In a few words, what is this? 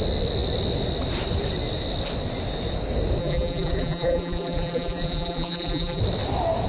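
insects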